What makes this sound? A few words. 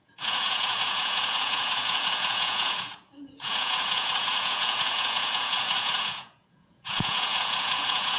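sewing machine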